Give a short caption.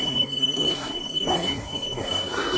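Building fire alarm sounding a faint, steady, high-pitched continuous tone.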